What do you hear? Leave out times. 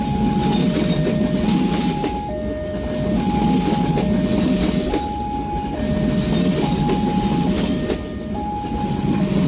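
A train rolling past.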